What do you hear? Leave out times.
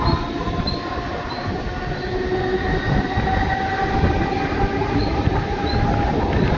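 Mumbai suburban electric local train pulling out along the platform: the traction motors whine, rising steadily in pitch as it gathers speed, over a loud rumble of wheels on rails.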